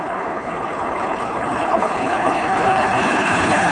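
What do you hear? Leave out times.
Electric multiple-unit train approaching and passing: rail and wheel noise swells to a peak.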